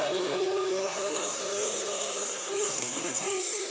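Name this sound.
snowmobile engine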